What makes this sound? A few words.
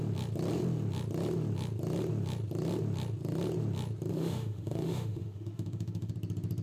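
ATV engine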